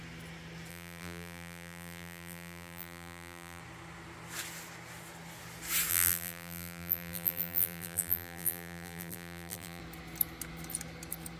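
Light metallic clicks and ticks of broken spokes and their nipples being worked loose by hand on a pit bike wheel, scattered through the second half, over a steady low hum. A brief hiss-like rustle comes about five and a half seconds in.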